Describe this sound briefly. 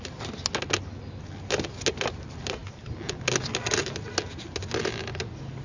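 Irregular small clicks and rattles from gloved hands handling and lifting the pin-studded top section of a Porsche 928's 14-pin electrical connector, over a low steady hum.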